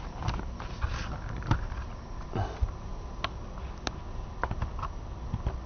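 Scattered small clicks and taps of hands handling a plastic RC radio transmitter as its rechargeable battery plug is pushed into its slot.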